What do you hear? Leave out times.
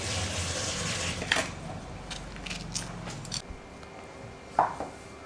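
Green chillies being cut by hand with a knife: a few sharp, crisp snaps and clicks.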